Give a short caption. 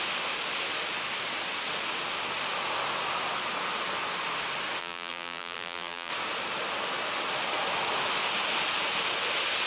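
Heavy rain and gusting wind of a passing cold front.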